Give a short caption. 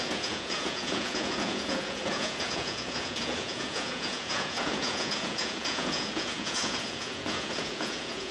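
Potato grading machine running, with a steady mechanical rattle and the clatter of potatoes tumbling over its perforated conveyor, marked by frequent sharp clicks.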